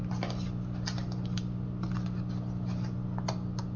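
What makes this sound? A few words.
handling clicks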